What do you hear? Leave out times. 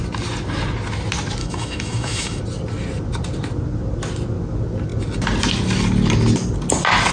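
Hands handling a Sweet Protection Falconer cycling helmet.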